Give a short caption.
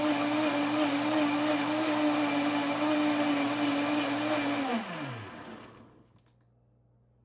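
Countertop blender motor running at a steady speed, blending jackfruit pulp, milk and crushed ice into a punch.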